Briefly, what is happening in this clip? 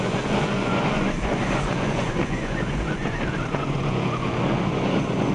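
Suzuki Satria F150 injection's single-cylinder four-stroke engine running steadily as the motorcycle slows in traffic, with wind buffeting the microphone.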